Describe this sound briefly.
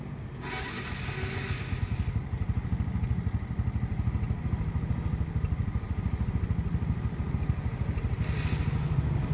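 A steady low motor rumble with a few knocks.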